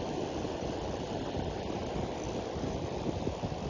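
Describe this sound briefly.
Steady rushing outdoor noise of wind and flowing river water, heaviest in the low end and without a break.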